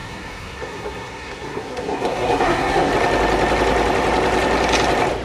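Electric sewing machine stitching patchwork quilt pieces. It runs quietly at first, gets much louder from about two seconds in, and eases off again near the end.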